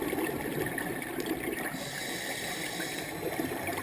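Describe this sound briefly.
Underwater sound of a scuba diver breathing through a regulator.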